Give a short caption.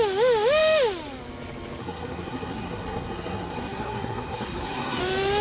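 Brushless outrunner motor driving a 7-inch three-blade propeller on a hand-held foam RC jet.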